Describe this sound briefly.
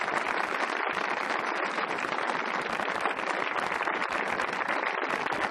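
Studio audience applauding steadily, a dense wash of many hands clapping.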